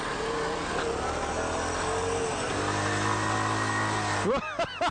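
Honda CT110 postie bike's 105cc single-cylinder engine running steadily under way, heard from the bike being ridden, its note changing about halfway through. Near the end a few quick rising-and-falling sounds break in.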